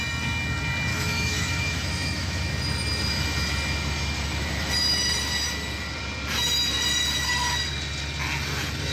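KiwiRail DX-class diesel-electric locomotives passing close by at a level crossing: a steady low engine drone under a row of steady high ringing tones that last throughout.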